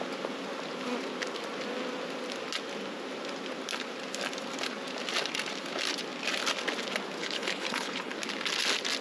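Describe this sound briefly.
Honey bees buzzing around the hive in a steady, even hum.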